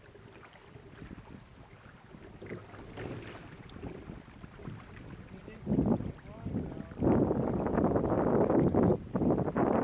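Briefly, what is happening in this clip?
Wind buffeting the microphone over water washing along the hull of a sailing kayak under way.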